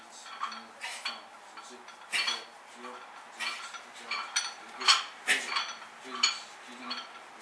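Barbell with iron weight plates clinking and clanking during rapid, repeated bench rows, about two metal knocks a second with a short ring after each.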